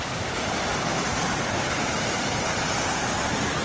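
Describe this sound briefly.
Small waves breaking and washing up a sandy beach, with wind rumbling on the microphone.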